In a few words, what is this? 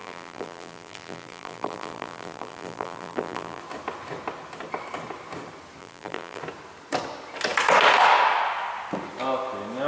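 door panel clips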